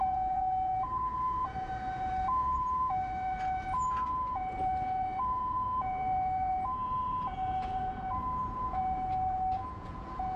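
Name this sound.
siren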